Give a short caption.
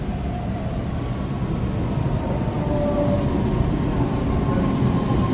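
EG2Tv Ivolga electric multiple unit running in alongside the platform as it arrives: a steady rumble of the train that grows slightly louder, with faint whining tones that drift slowly in pitch.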